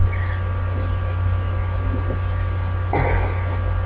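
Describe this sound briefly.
Steady low electrical hum with faint high steady tones, broken by a few soft knocks, with no speech.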